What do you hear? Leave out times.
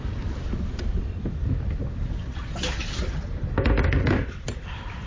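Wind buffeting the microphone over a low rumble.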